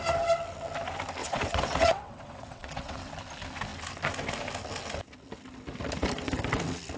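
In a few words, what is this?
mountain bike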